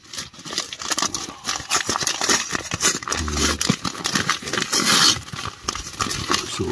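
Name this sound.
plastic packaging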